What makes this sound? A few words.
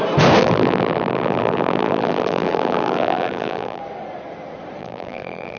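crowd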